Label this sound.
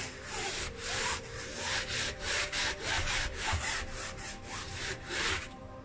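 rubbing canvas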